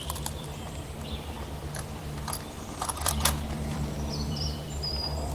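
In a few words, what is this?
seeds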